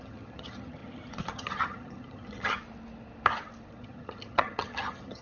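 Raw seasoned monkfish chunks being tossed by hand in a small plastic bowl: short, irregular wet slaps and light clicks as the pieces hit each other and the bowl, over a faint steady hum.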